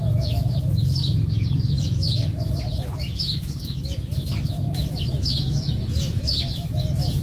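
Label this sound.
bird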